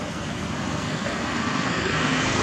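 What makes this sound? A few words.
engine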